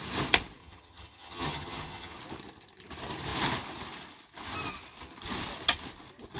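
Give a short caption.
A long-handled pick digging into stony soil: a few sharp strikes as the blade hits stones, with rough scraping of loosened earth and rocks in between.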